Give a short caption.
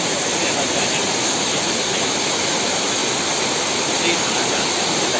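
Fast muddy floodwater rushing steadily through and past a broken stone arch bridge: a continuous, even rushing noise.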